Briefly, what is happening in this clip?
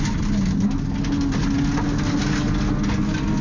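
Subaru rally car's engine heard from inside the cabin at full throttle, its revs climbing through the gears again and again with a brief dip at each upshift. Steady tyre and gravel road noise runs underneath.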